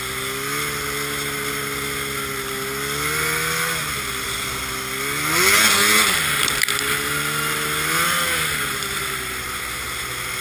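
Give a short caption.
Arctic Cat M1000 snowmobile's two-stroke engine running under way, its pitch rising and falling with the throttle.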